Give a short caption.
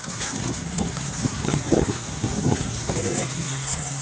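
Bicycle riding on a paved path: wind buffeting the microphone over the rumble of the tyres.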